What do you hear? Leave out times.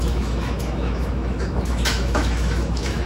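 People eating fried chicken wings and noodles: chewing and lip-smacking, with many irregular soft wet clicks.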